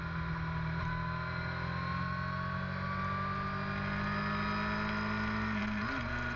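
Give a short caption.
Motorcycle engine running at road speed, its pitch rising and falling with speed through the curves.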